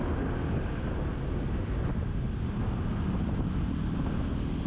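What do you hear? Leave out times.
Steady rumble of a vehicle moving along a road, with traffic noise and wind buffeting the microphone.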